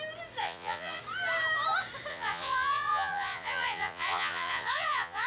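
Excited chatter of several young women's high voices talking over one another, with pitch swooping up and down in exclamations.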